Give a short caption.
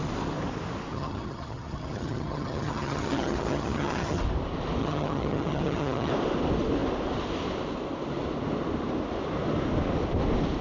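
Sea waves washing against a rocky shore, with wind noise on the microphone.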